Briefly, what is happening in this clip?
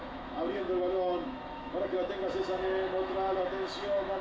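A man's voice giving football match commentary from the TV broadcast, talking in steady phrases and sounding thin, as from a speaker playing the match.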